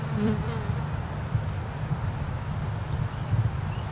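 A flying insect buzzing close by over a low steady rumble, briefly loudest about half a second in, with faint high chirps in the background.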